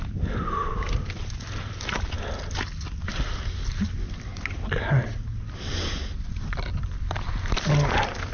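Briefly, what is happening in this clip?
A dog moving over dry grass and dead leaves, close to the microphone: irregular rustling and crunching.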